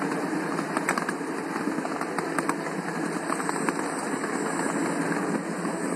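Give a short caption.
Ride-on scale model locomotive running steadily along its track: the even drone of its small engine and the rolling of the train, with a few faint clicks.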